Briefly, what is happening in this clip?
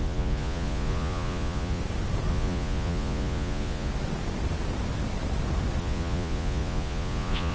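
Steady hiss of a recording microphone's background noise.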